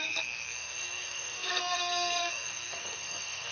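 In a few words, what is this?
rotary tool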